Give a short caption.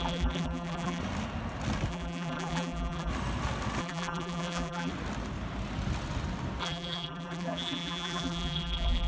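Road traffic: bus and motorcycle engines running steadily.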